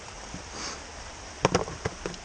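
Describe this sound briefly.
Steady rush of a small creek.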